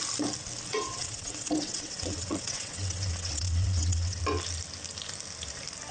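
Sliced onions sizzling and crackling in hot oil in a steel frying pan, nearly cooked, while a spatula stirs them, scraping and knocking against the pan several times.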